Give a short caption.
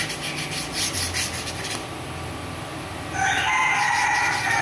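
A paintbrush rubbing in strokes over corrugated cardboard, a soft scratchy sound.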